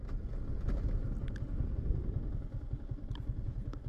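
Yamaha MT-15's 155 cc single-cylinder engine running steadily as the bike is ridden, heard from the rider's position, with a few faint clicks.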